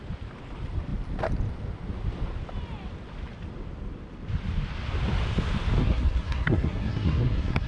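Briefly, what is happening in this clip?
Wind buffeting the microphone in uneven gusts over the wash of sea surf breaking on rocks.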